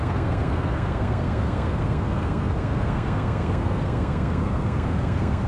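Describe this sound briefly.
Steady rush of wind and engine noise from a Flight Design CTLS light sport aircraft in level flight, its Rotax 912 flat-four engine and propeller under the wind buffeting a camera mounted outside on the wing.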